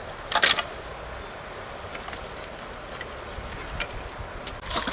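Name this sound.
sticks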